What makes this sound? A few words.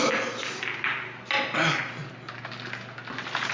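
man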